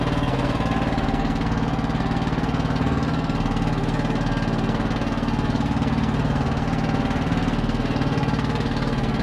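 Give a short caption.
Fishing boat's engine running steadily at a constant speed.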